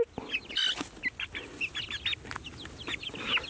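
Young chickens peeping and chirping in quick, short calls throughout, with a couple of lower clucks at the start and a short scratchy noise about a second in.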